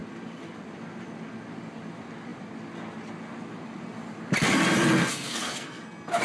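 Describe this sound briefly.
Slow-rolling freight wagon wheel running onto a Hemmschuh (rail skid shoe).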